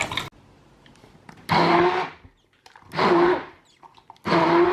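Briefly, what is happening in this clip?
Blended coconut milk pouring and splashing into a plastic measuring jug.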